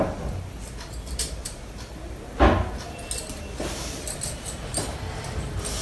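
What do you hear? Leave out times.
Light clinks and clicks of small makeup tools and cases being handled: three clearer ones.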